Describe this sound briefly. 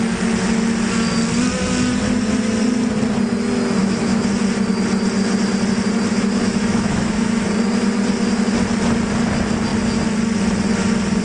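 DJI Flamewheel 450 quadcopter in flight, heard from a camera on its own frame: the brushless motors and propellers make a loud, steady buzzing hum. Its pitch shifts slightly a few times as the throttle changes.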